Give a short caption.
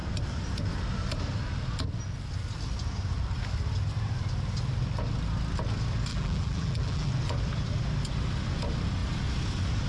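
Cleaver chopping roast pork on a board in irregular sharp knocks, over a steady rumble of street traffic.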